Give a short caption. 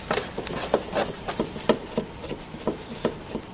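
Phillips screwdriver working the screws that hold a car tail-light unit: irregular sharp clicks and scraping of the tip against the screw heads and plastic, some clicks coming in quick clusters.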